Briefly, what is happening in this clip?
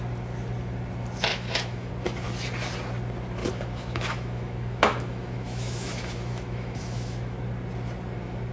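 A cardboard gift box being handled and its lid lifted off: scattered light knocks and taps.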